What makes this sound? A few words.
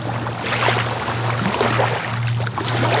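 sea waves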